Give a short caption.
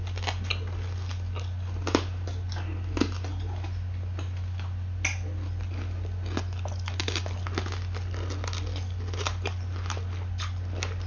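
Someone chewing a bitten-off Tootsie Pop, the hard candy shell crunching between the teeth in irregular bites.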